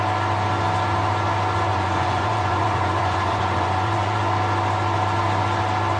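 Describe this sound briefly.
Metal lathe running steadily with a hum and several even tones from its motor and drive, the workpiece turning in the chuck while a facing cut is fed by hand on the cross slide.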